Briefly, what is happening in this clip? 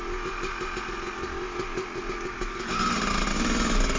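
Yamaha YZ250 two-stroke dirt bike engine running on a trail, revving up and easing off with the throttle.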